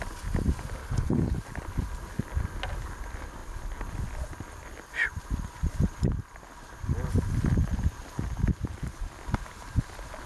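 A horse moving at a steady gait through tall grass: irregular dull hoof thumps and grass rustle, with wind buffeting the rider-held microphone. Near the end a loud, wavering high call cuts in.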